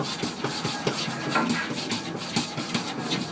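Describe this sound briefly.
A cat pawing and scratching at a closed wooden door.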